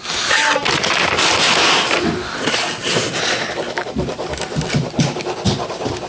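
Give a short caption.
Felt-tip marker scribbling on paper in quick back-and-forth strokes.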